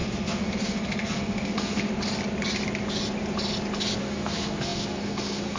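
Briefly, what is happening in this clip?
Automatic wrap-around sticker labeling machine running.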